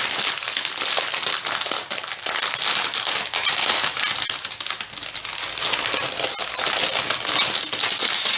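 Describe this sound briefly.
Plastic bags and wrapping crinkling as strips of small diamond-painting bead packets are handled, a continuous irregular rustling with many small crackles.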